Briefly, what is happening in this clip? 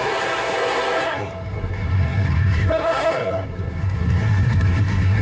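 Horn of a CSX diesel freight locomotive sounding five chord blasts, long and short in turn, the last one held as the lead units come by. Under it runs the steady low rumble of the diesel engines.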